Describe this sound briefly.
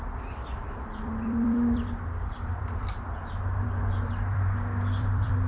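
Small birds chirping in short, scattered calls over a steady low rumble.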